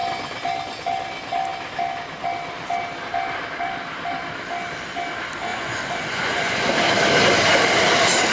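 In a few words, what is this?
train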